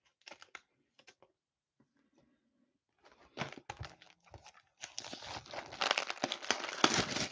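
Plastic wrap crinkling and tearing as a sealed trading card box is unwrapped, after a few light handling clicks. The crackle grows dense and loud in the second half.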